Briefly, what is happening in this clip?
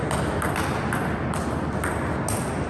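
Table tennis ball knocked back and forth in rallies: quick sharp clicks of the ball off the rubber bats and bouncing on the table, in an irregular run throughout.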